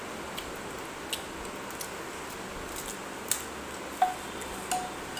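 Fingers working rice and boiled egg in a steel plate: scattered soft clicks. A sharp tap on the plate about four seconds in sets it ringing briefly, and a second tap a little later rings it again.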